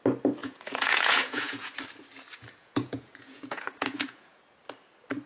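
A deck of tarot cards being shuffled and handled: a loud papery swish of the cards about a second in, then scattered light taps as cards are set down on the cloth-covered table.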